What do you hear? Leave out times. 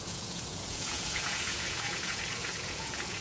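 Two pieces of chital fish shallow-frying in hot mustard oil in a wok.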